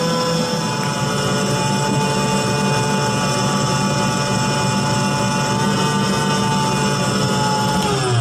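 Electric stand mixer running at high speed, its wire whisk beating eggs, a steady motor whine. About eight seconds in it is switched off and the whine falls in pitch and fades as the motor winds down.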